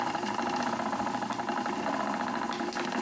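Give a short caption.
Treadle-driven wooden spinning wheel running as wool is spun: the wheel, flyer and bobbin whir steadily with a fast, even ticking.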